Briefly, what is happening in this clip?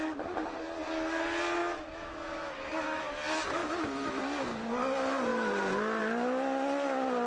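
Rally cars driven flat out one after another, their engines revving up and down quickly through gear changes, with tyres skidding. The sound changes abruptly a few times as one car gives way to the next.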